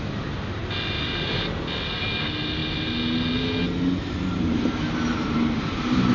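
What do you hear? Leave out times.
Engine noise from passing vehicles over a steady background din.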